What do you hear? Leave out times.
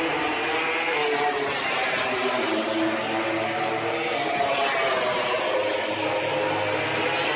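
Racing motorcycle engines running on the circuit, several at once, their engine notes rising and falling as the bikes pass and change speed.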